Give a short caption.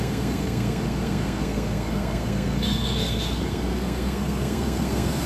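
Steady motorcycle engine and wind rumble while riding through city traffic, with other motorbikes and cars passing close by.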